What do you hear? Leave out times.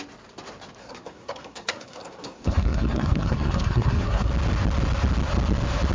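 Scattered sharp ticks of rain striking.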